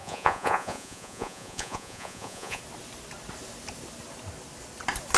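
Close-up wet mouth clicks and smacks of someone chewing raw beef, scattered through the stretch. A louder cluster of sharp clicks comes near the end.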